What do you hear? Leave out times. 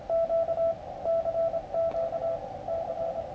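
Morse code (CW) tone from an Elecraft KX3 transceiver: a single steady pitch keyed on and off in dots and dashes, over a faint hiss. It is a CQ call that the radio is decoding.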